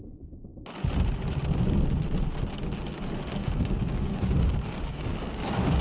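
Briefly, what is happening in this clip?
Thunder rumbling after a nearby lightning strike, with steady rain.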